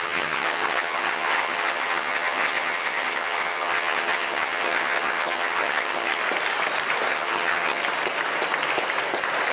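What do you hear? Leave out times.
Congregation applauding: many people clapping at once in a steady, sustained round of applause.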